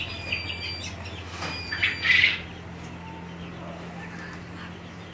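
Caged chickens calling: high chirps, then one short, loud squawk about two seconds in, over a steady low hum.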